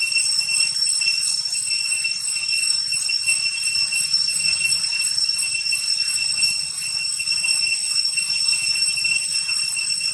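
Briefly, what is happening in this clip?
Cicadas droning in one steady, unbroken high-pitched whine, with a faint low rumble underneath.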